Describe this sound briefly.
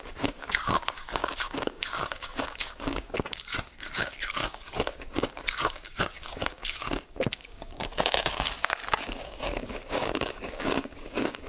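Close-miked biting and chewing of a thick slab of ice crusted with freezer frost: a dense, unbroken run of small crisp crunches.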